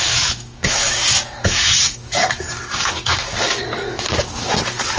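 Hands rubbing and smoothing over a diamond painting canvas's protective cover sheet: three strong swishing rustles in the first two seconds, then softer rustling and small ticks as the sheet is handled.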